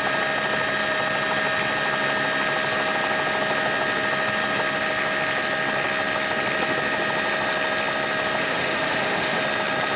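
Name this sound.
helicopter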